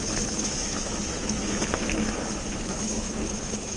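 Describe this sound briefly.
Mountain bike riding fast over a wet, leaf-covered dirt trail: steady tyre rolling noise mixed with many small clicks and rattles from the bike.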